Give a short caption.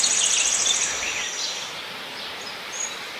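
Forest ambience: birds chirping and calling over a steady rushing hiss.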